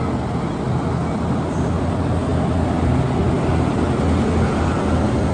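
Diesel engine of a loaded Mitsubishi Fuso Canter dump truck pulling uphill, a steady low rumble with tyre and road noise.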